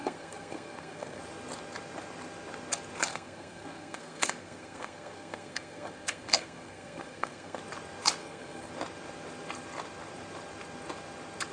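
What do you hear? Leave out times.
Close-miked eating of a raw salad vegetable: scattered crisp bites and crunches with wet mouth clicks while chewing, at uneven intervals.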